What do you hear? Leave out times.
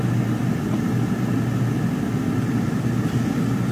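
Steady airliner cabin noise during the descent on approach: engine drone and rushing airflow heard from a window seat, with a strong low hum, unchanging throughout.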